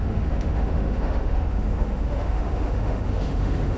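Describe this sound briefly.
Engine and road noise of a moving bus heard from inside the cabin: a steady low drone with rumbling tyres, the engine note shifting a little as it changes speed.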